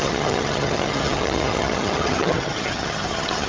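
An SUV door slammed shut once, a single loud thud about two thirds of the way through, over a steady hum of vehicles.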